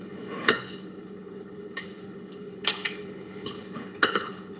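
A metal spoon clinking against a stainless steel mixing bowl while powdery ingredients are stirred in by hand, several sharp taps spaced about a second apart. A steady low hum runs underneath.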